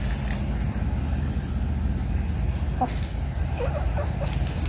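Backyard laying hen giving a few short, soft clucks, once about two and a half seconds in and a few more about a second later, over a faint low rumble.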